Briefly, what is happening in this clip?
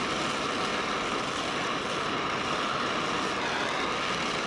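Oxy-fuel torch flame hissing steadily while brazing a cast iron part with a flux-coated rod.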